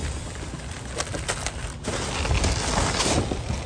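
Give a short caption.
Clear plastic trash bags and snack bags rustling and crinkling as gloved hands rummage through bagged trash.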